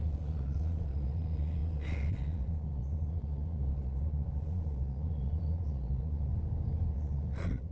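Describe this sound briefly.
Steady low drone of an Irish Rail ICR 22000-class diesel railcar heard inside the carriage, from its underfloor diesel engine.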